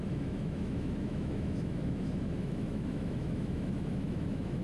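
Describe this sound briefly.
Steady engine and airflow noise inside the cabin of a Boeing 787 climbing after takeoff, a low even rumble.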